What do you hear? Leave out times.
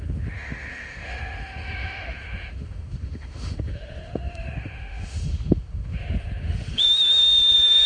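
A flock of sheep bleating as they run, many overlapping calls one after another.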